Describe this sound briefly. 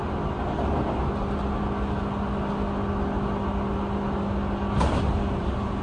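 Tobu 9000 series chopper-controlled electric train running at speed, heard inside the passenger car: steady motor whine tones over the rumble of wheels on rail.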